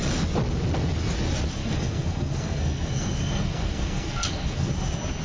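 Vienna tram running along street track, heard from inside the car: a loud, steady low rumble, with faint high wheel squeal and a sharp click about four seconds in.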